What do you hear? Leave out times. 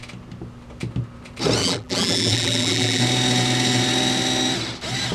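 Handheld power drill/driver running: a brief burst.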